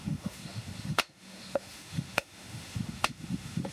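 A knife chopping garlic cloves on a wooden chopping block: sharp knocks of the blade hitting the board, the loudest about a second apart, with softer thuds between them.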